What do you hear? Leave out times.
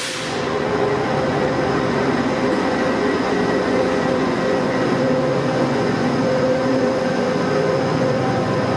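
Steady hum of a GO Transit diesel train standing at the platform.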